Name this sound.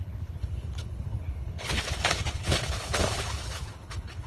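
rooster wings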